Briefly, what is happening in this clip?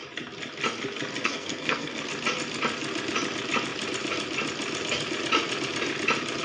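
Domestic straight-stitch sewing machine stitching fabric.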